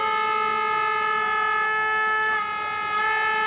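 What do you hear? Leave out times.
Several handheld air horns sounding together in long held blasts.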